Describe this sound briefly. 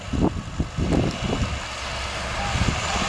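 Lada Niva's four-cylinder petrol engine revving hard and repeatedly under load as the stuck 4x4 strains to pull itself through deep marsh mud.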